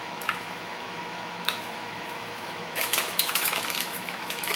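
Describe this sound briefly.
Plastic snack bag of Bamba peanut puffs crinkling in the hand, with crunching as a puff is eaten: scattered sharp crackles.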